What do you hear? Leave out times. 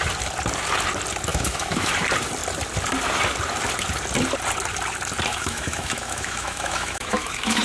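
Hands mixing salted, lemon-marinated snakehead fish pieces in a metal tray, with scattered small wet clicks and squelches.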